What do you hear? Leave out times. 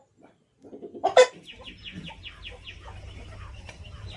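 Aseel rooster clucking in short calls in quick runs.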